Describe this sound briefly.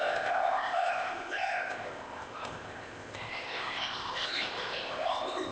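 Basketball dribbled and bouncing on a hardwood gym floor during play, with players' and spectators' voices and shouts echoing in the gym throughout.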